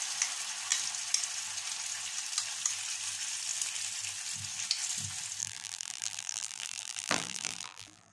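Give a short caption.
Tomato sauce sizzling in hot olive oil in a frying pan, stirred with a wooden spatula.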